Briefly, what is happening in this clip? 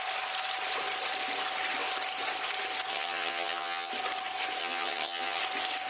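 Beer gushing into an open fermenting vat through the inlet at its bottom, splashing and foaming as the vat fills.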